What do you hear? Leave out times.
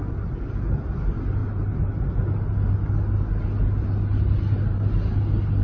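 Steady low engine hum over a constant rumble, unchanging throughout.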